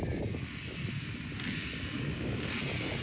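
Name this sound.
motorcycle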